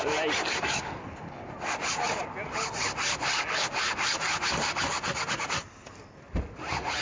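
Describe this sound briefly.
Rapid back-and-forth scrubbing of a car's fabric headliner by hand with a soapy scrubber, in quick even strokes.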